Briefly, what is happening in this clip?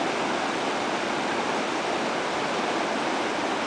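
Shallow, rocky river rushing over stones in rapids: a steady, even rush of water.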